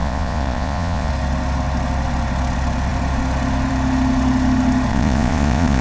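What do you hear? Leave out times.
Ford 8N tractor's four-cylinder flathead engine running steadily under load, driving a rear-mounted rotary brush hog mower through long grass.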